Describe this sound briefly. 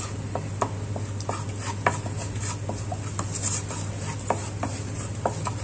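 A flat spatula stirring and scraping spices through melted butter in a nonstick pan, with a light sizzle and scattered sharp taps of the spatula against the pan. A steady low hum runs underneath.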